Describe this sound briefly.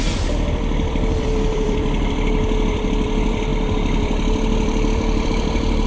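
Heavy diesel concrete mixer truck running steadily, with repeated short hisses of released air from its air brake system.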